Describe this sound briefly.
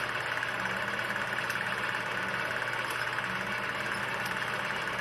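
16 mm film projector running steadily.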